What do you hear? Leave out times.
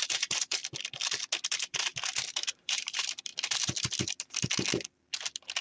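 Paintbrush stirring and working acrylic glaze into matte medium on a foil-covered palette: a dense run of small scratching clicks as the bristles scrub against the foil.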